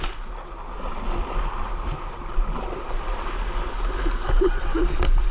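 Shallow river water rushing over stones around a kayak, with paddle strokes splashing through it and wind on the microphone. One sharp knock about five seconds in.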